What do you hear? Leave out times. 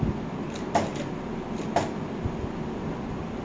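Sharp mechanical clacks from a direct-drive single-needle lockstitch industrial sewing machine while the fabric is handled and repositioned at the needle.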